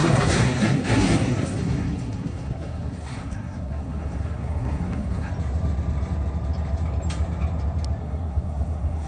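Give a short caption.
Norfolk Southern diesel-electric locomotive engine running as a slow freight train rolls past.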